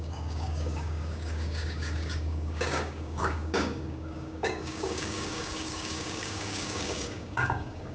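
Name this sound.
water tap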